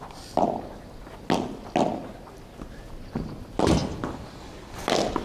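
Padel rally: a series of sharp pops as the ball is struck by solid padel rackets and rebounds off the court and the glass walls, about eight hits, irregularly spaced.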